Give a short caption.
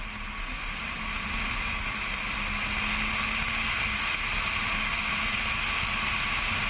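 Wind and road noise of a BMW Z4 Coupé on the move, picked up by a camera mounted on the outside of the car.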